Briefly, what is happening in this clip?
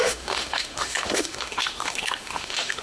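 Close-miked eating of beef bone marrow: wet chewing and lip smacks in quick, irregular clicks.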